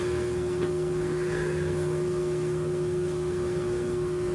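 Steady hum of a single tone, with a second, lower tone joining about half a second in and dropping out near the end.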